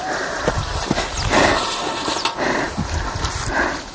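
Handling noise from laying out offerings on the ground: a few light knocks from a metal tray and bowl, with leaves rustling.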